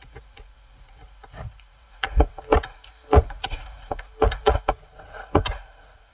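Small precision screwdriver tightening a tiny screw into a scale model truck's chassis rail: about ten faint, irregular clicks and ticks, starting about one and a half seconds in and stopping shortly before the end, with near silence between them.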